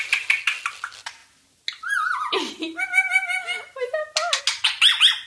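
A quick run of kissing smacks, then, after a short pause, an Indian ringneck parakeet chattering in a high, squeaky talking-bird voice with gliding pitch.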